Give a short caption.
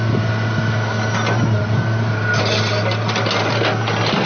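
Tata Hitachi hydraulic excavators' diesel engines running steadily while the buckets dig into earth and rock, with irregular scraping and clanking knocks.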